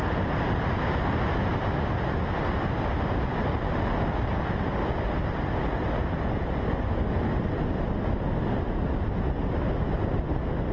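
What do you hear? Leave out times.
Steady rush of wind over a roof-mounted camera's microphone on a car driving a race circuit at speed, with road and vehicle noise beneath and no distinct engine note standing out.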